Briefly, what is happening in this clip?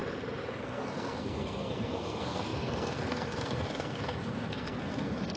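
Lagler Single buffer, a single-disc floor machine, running with its milling disc and scraping flooring adhesive off a plywood subfloor.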